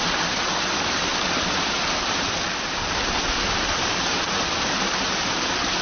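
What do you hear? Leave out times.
Small waterfall of thin streams spilling down a rock face: a steady, even rush of falling water.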